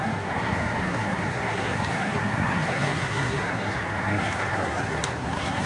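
Steady wind noise on the microphone with small waves lapping against shoreline rocks, under a faint low hum.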